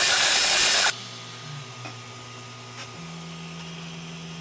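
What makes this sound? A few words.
3D printer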